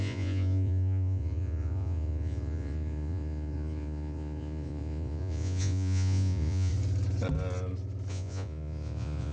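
Water pump motor humming steadily, pushing water from the storage tank through a newly installed electric instant water heater so that the heater detects flow and can start. A short, separate sound breaks in about three-quarters of the way through.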